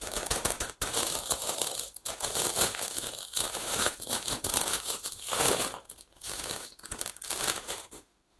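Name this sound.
plastic wrap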